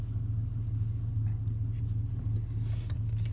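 Steady low hum of the Silverado's 5.3-litre V8 idling, with a few faint clicks and taps as a plastic bracket is handled.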